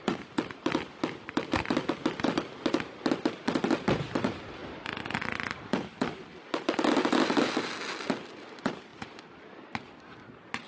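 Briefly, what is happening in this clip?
Fireworks display: aerial shells bursting in a rapid, irregular run of sharp bangs, many close together. Some stretches are filled with a continuous hiss between the bangs.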